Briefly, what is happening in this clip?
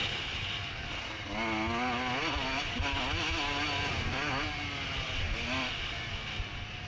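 Suzuki RM125 single-cylinder two-stroke motocross engine ridden hard, its pitch sweeping up through the revs again and again and dropping back between pulls.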